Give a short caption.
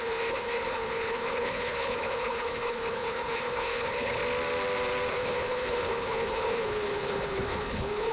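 Electric motors and propellers of a ZMR250 racing quadcopter, heard from its onboard camera: a loud, steady buzzing whine whose pitch swells and dips with the throttle, with several brief dips.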